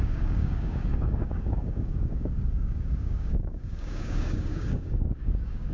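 Wind buffeting the microphone, a loud, gusty low rumble, over city street traffic noise.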